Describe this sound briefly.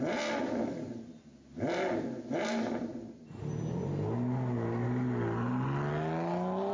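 High-performance supercar engines, a succession of cars including a Ford GT, an Aston Martin Vantage and a Ferrari Enzo, revving and accelerating hard with the engine pitch climbing and falling through the gears.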